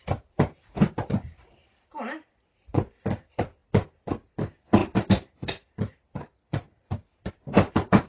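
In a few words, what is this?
drumsticks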